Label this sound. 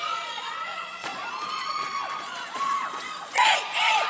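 crowd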